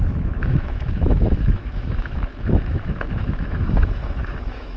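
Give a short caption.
Wind rumbling on the microphone while a bicycle rolls over a rocky dirt trail, with frequent knocks and rattles from the tyres and bike.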